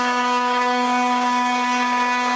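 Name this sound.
power tool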